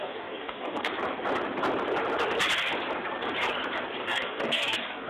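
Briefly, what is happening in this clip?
Commercial dish room clatter: a steady running noise with frequent sharp clinks and knocks of dishes, racks and plastic bus tubs being handled.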